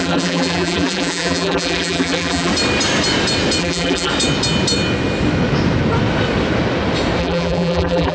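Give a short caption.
Freight cars rolling past with wheels clacking over the rail joints, while the crossing's Safetran mechanical bell rings steadily.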